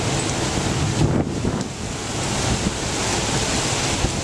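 Rough sea surf breaking steadily, with wind buffeting the microphone.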